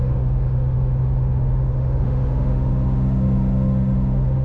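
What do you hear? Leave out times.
Caterpillar diesel engine of a Peterbilt semi truck pulling down the highway, heard from inside the cab as a steady drone.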